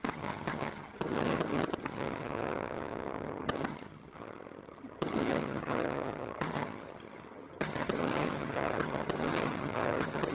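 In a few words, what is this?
fireworks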